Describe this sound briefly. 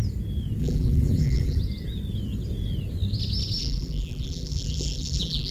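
Small birds chirping and twittering in short, repeated calls over a steady low background rumble.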